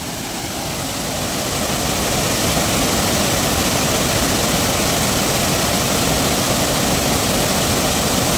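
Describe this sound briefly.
A waterfall in spate: a heavy flow of muddy water rushing steadily down broad stepped rock ledges, the sound of water at high flow.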